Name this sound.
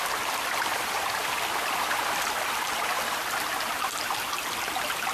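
stream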